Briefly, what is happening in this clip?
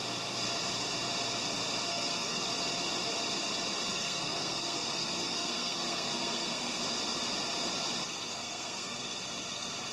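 Steady rush of water circulating through marine holding tanks, with the running of their pumps and aeration.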